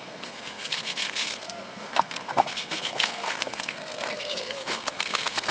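Water splashing and sloshing in a metal bucket as an English pointer plunges its head in after a live trout. The quick, irregular splashes start about half a second in and keep going.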